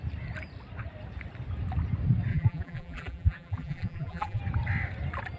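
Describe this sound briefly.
Outdoor ambience: wind rumbling on the microphone, with scattered short bird chirps and clicks over it.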